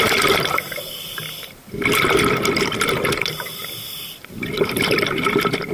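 Scuba regulator exhaust bubbles, heard underwater: three bursts of bubbling exhaled air, each about two seconds long, separated by short pauses.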